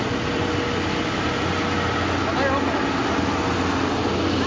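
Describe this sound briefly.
JNR Class DE10 diesel-hydraulic locomotive hauling a train of passenger coaches slowly past at close range: a steady low engine drone over the rumble of the wheels on the rails.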